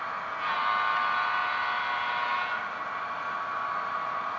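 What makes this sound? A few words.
model train horn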